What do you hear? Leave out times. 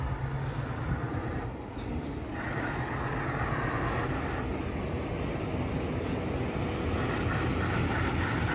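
Heavy truck diesel engines running as tractor units drive past.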